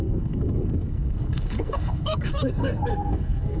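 Wind buffeting the microphone, a steady low rumble with no letup.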